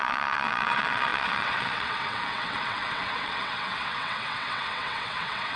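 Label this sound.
model train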